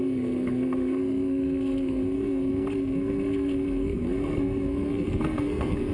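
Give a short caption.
Off-road race car's engine running hard at speed on a dirt track, its pitch climbing and dropping again and again as the throttle is lifted and reapplied.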